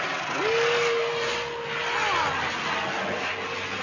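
Ground firework hissing steadily as it sprays sparks, with a thin steady whistle-like tone starting about half a second in and sliding down after a couple of seconds.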